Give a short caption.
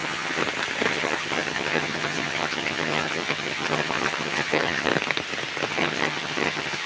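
Heavy rain pouring steadily onto flooded ground and standing water.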